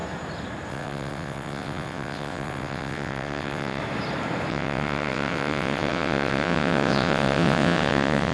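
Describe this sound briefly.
A motor vehicle passing by.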